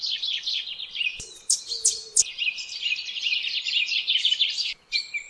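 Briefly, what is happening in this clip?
Birds chirping and singing in quick trilled phrases, one after another with hardly a pause.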